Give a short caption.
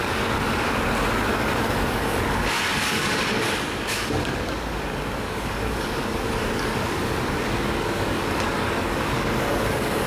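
Steady rumble of city traffic.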